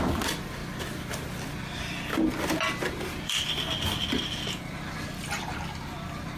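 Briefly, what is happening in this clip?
Kitchen handling noise: cupboard doors, a drinking glass and dishes being knocked and set down in a string of sharp knocks and clatters.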